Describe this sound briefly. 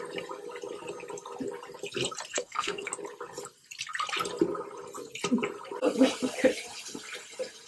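Bathroom faucet running into a sink while hands splash water onto a face to rinse off shaving cream, the splashing coming in irregular surges over the steady stream.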